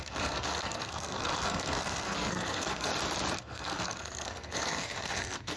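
Clear plastic packaging bags crinkling and rustling as hands handle and shift them, uneven with a few sharper crackles.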